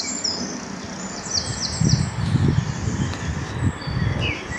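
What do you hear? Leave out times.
Several songbirds singing: repeated trills and chirped phrases throughout.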